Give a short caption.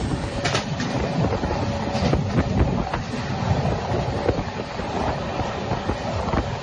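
LHB passenger coaches running at speed, heard at an open door: a steady rumble and rush of wheels on rail.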